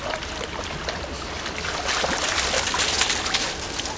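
Water splashing and sloshing as a black Groenendael puppy wades into a lake and swims through the shallows, the splashing growing busier about halfway through. A low rumble of wind on the microphone runs underneath.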